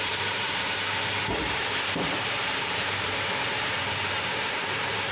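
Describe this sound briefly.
Peeled, chopped eggplant sizzling as it is added to hot oil and fried masala in an aluminium pressure cooker.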